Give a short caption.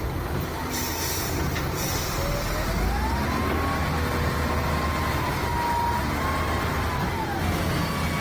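Wheel loader's diesel engine working hard, its revs and a high whine rising and falling as it lifts and tips loads of sand. Two sharp knocks come late on.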